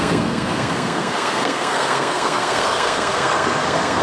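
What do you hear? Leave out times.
BR Class 121 'Bubble Car' single-car diesel railcar departing and passing close by: its diesel engines running under power, with wheels clicking over the rail joints.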